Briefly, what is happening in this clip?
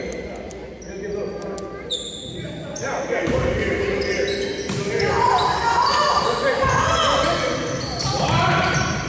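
Basketball bouncing repeatedly on a hardwood gym floor during play, with voices calling out and echoing around the large hall.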